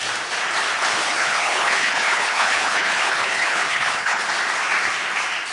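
Audience applauding: dense clapping from a large crowd that starts at once and holds steady, easing slightly near the end.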